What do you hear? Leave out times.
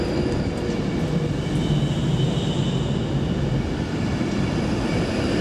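Avanti West Coast Class 390 Pendolino electric train running past along the platform.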